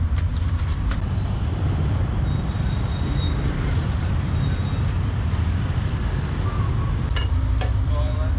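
Steady low rumble of street traffic, with a few sharp knocks about half a second in. Near the end come cleaver chops on a wooden chopping block, cutting roast duck.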